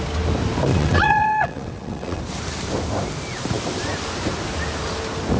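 Rushing water and wind on the microphone as a flume-ride log boat runs down the chute and into the splash pool. There is a brief high yell from a rider about a second in.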